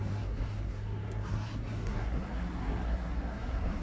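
Car driving, heard from inside the cabin: a steady low rumble of engine and road noise.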